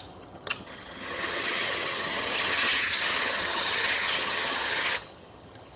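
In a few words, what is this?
aerosol spray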